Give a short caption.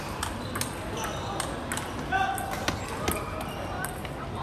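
Table tennis balls clicking repeatedly off paddles and tables in rallies.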